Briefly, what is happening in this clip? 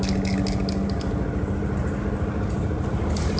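Road traffic: motorbike and car engines running close by, their pitch drifting slowly as they pass. Three runs of rapid, fine clicking sound over them.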